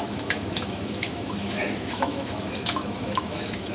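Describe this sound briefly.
A wooden spatula stirring thin, wet yeast-and-milk batter in a stainless steel bowl: soft liquid slopping with scattered small clicks and taps of wood on the metal.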